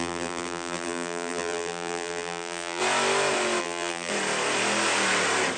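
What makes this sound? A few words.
race car engine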